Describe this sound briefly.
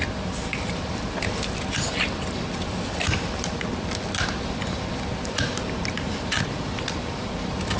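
Hoof knife paring separated hoof wall from a horse's front foot.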